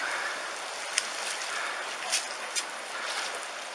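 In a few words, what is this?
floodwater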